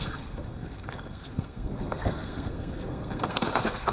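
Wind buffeting the microphone on a fishing boat out on choppy open water, with waves washing against the hull and a louder rush of water near the end.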